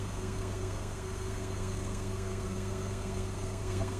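A 2010 Honda Ridgeline's 3.5-litre V6 idling steadily at about 1,000 rpm, heard from the cab. It is running lean, with high fuel trims, because of a hole in the air intake tube.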